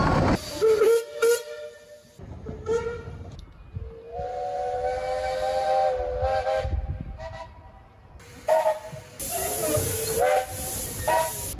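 Chime whistles of Romney Hythe & Dymchurch Railway 15-inch gauge steam locomotives sounding a series of blasts, some short toots and some longer held calls, each a chord of several tones. The first blast is heard over the running noise of the moving train. A hiss of steam comes about nine and a half seconds in.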